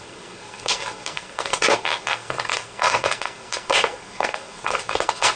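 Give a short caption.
Clear plastic deli tub of macaroni and cheese being opened: the plastic lid crinkling and crackling as it is pried off.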